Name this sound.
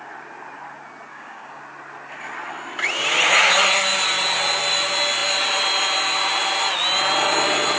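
drone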